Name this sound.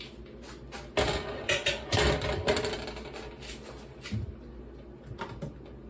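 pot lid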